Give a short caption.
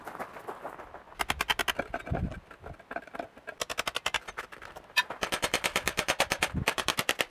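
Power chisel hammering investment plaster out of a steel casting flask.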